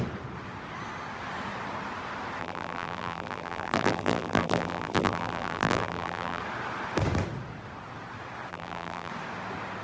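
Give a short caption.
Aerial fireworks shells bursting overhead: about a dozen sharp booms at irregular gaps.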